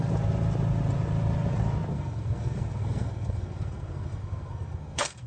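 Engine of a small utility vehicle running steadily as it drives, with a single pistol shot near the end.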